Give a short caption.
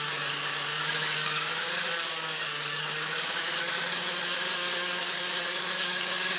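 Nitro glow engine of an Align T-Rex RC helicopter running steadily on the ground, its exhaust run through a homemade add-on silencer, so most of the tailpipe noise is gone and mainly the engine's own mechanical noise is left.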